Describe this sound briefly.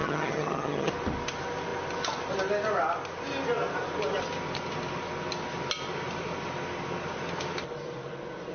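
Busy noodle-shop ambience: clinks and knocks of steel bowls, ladles and crockery over a steady hum and indistinct voices in the background.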